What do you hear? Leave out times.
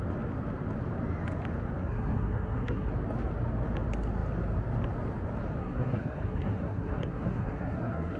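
Outdoor city ambience: a steady low rumble of distant road traffic, with faint scattered clicks.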